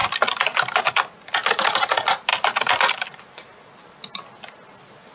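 Fast typing on a computer keyboard: two quick runs of keystrokes with a short break about a second in, then a few single clicks a second or so later.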